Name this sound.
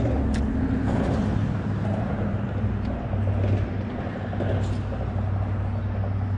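motor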